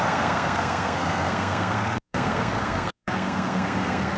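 Steady traffic noise from a nearby highway, mixed with wind on the microphone. The sound cuts out completely twice for a split second, about two and three seconds in.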